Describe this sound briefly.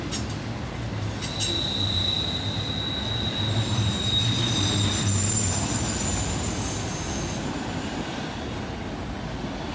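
Freight train of autorack cars rolling past on a curve: a steady rumble of steel wheels on rail.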